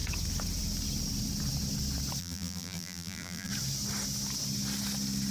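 A dog snuffling and rustling through leafy weeds and shifting on gritty ground, making scattered light crackles and clicks, over a steady high-pitched summer cicada chorus.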